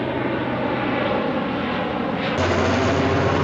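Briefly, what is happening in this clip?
C-130 Hercules four-engine turboprop transport flying overhead with a steady propeller drone.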